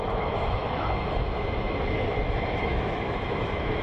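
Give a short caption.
Jet engines of several F-15E Strike Eagles idling on the ground: a steady, loud rumble with a constant high whine.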